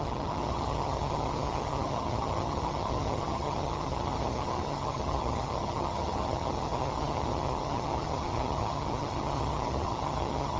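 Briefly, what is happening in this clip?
Water rushing steadily over a small waterfall, a constant low rushing noise.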